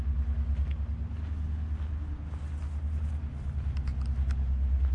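A steady, low engine rumble running throughout, with a few light clicks near the end.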